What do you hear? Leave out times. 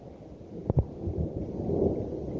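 Hailstorm.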